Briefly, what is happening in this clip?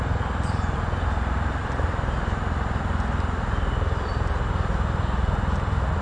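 Steady low outdoor rumble with a hiss above it, with no distinct events.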